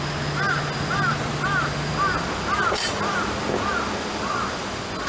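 A bird calling in a steady series of about eight short, evenly spaced calls, roughly two a second, that stop about halfway through. A single sharp click comes a little after two and a half seconds in.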